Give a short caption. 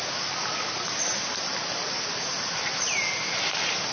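Insects droning steadily in a high, unbroken pitch.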